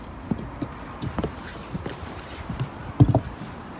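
Footsteps on wooden decking: scattered hollow knocks on the boards, with a louder cluster of knocks a little after three seconds in.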